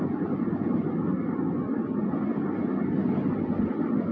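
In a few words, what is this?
background noise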